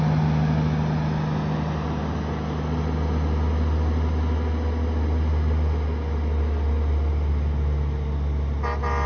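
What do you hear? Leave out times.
Big-rig semi trucks' diesel engines running loudly as they go by.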